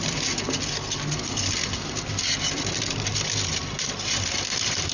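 Thin bamboo strips, about 3 mm wide, clicking and rustling against each other as they are threaded by hand through a woven bamboo cone: a run of small, quick ticks and crackles that grows busier near the end.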